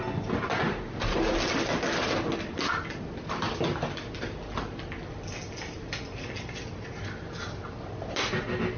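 Hollow plastic Easter eggs being handled: light clicks and clatter as the halves are pulled apart and snapped shut, with a stretch of rustling early on and a sharp snap near the end.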